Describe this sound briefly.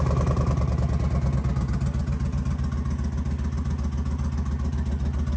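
Indian Challenger's Stage 2-cammed V-twin.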